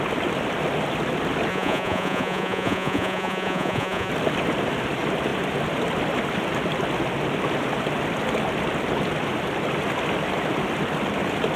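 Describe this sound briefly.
Shallow mountain river running over boulders and small rocky cascades: a steady, even rush of water that does not change.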